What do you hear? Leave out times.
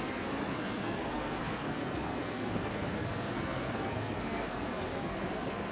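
Paddle steamer La Suisse's paddle wheels churning the lake water as she passes close by: a steady rushing wash.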